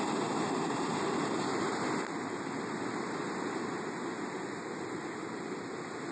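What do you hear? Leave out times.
Storm-surge surf breaking and washing up a sandy beach as a continuous rushing wash.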